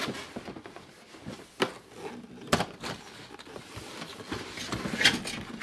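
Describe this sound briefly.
Cardboard packaging being handled: white cardboard inserts and a kraft-cardboard box scraping, rustling and knocking as they are pulled out of a large shipping box.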